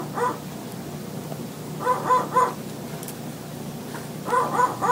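Amazon parrot imitating dogs barking at a distance: three bursts of three quick yaps each, about two and a half seconds apart, sounding like faraway dogs.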